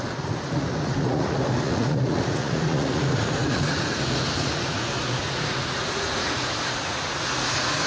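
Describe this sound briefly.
Heavy rain pouring steadily with rumbles of thunder rising and fading several times.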